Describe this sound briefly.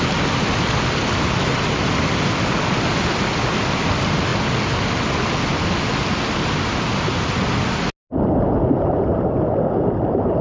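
Mountain river rapids rushing steadily.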